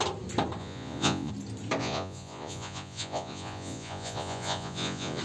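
Light, irregular clicks and metallic rattles of a door latch and lock on a corrugated-metal door being worked by hand.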